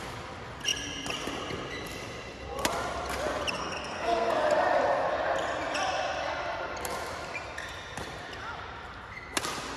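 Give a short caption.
Badminton rally in a large echoing hall: sharp cracks of rackets hitting the shuttlecock at irregular intervals.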